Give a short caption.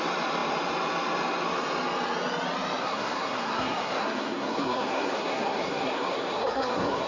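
Handheld propane torch burning with a steady hiss.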